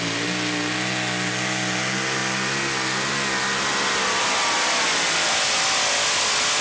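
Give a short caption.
Pulling vehicle's engine at full throttle during a pull, its pitch wavering and climbing.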